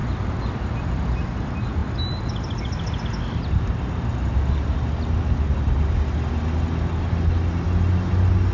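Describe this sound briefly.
Steady low mechanical hum with an outdoor noise wash.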